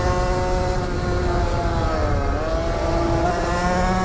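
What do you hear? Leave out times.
Two-stroke 50cc enduro motorcycle engine kitted to 80cc (Airsal cylinder, 24 mm PWK carburettor, SCR Corse expansion pipe) pulling hard through the gears: the engine note climbs in pitch and drops back at each upshift, several times.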